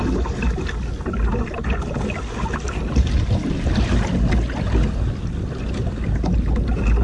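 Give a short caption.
Wind buffeting the microphone over water sloshing and splashing against the hull of a small outrigger canoe on choppy sea, steady throughout.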